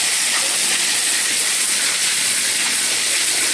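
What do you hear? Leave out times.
Steady high-pitched hiss of night-time tropical forest ambience, unbroken and even throughout, with a few faint steady high tones in it.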